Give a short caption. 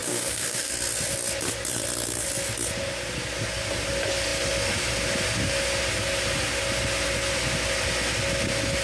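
Homemade motor-driven grinder running steadily.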